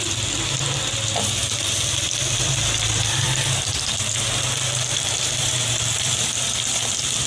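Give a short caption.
Onion and garlic sizzling in rendered pork-belly fat in a nonstick frying pan: a steady hiss with many small pops over a low steady hum.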